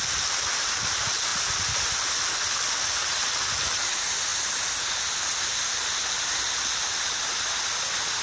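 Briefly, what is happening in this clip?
Waterfall pouring down an artificial rock face into a pool.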